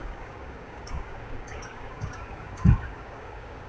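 Light clicks and taps of a stylus on a writing tablet as a word is handwritten, with a couple of soft low knocks.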